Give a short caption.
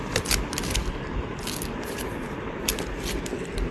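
Clear plastic sleeve around a small painting crinkling and crackling as it is handled, with scattered sharp clicks over a low steady rumble.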